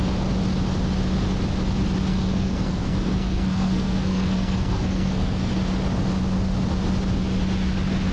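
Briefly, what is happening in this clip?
Outboard motor of a small fishing boat running at steady cruising speed: one even, unchanging hum.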